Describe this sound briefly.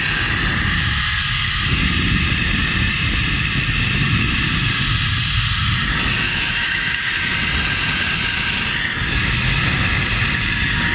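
Wind rushing over the microphone mixed with a zipline trolley's pulleys running along the steel cable during a fast ride.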